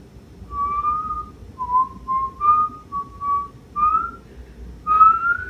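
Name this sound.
whistling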